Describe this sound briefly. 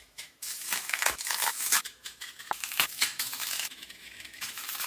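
Raw green banana peeled by hand.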